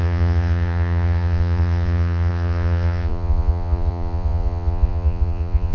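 Steady low outdoor rumble, with a fainter hiss above it that drops away about two and a half seconds in.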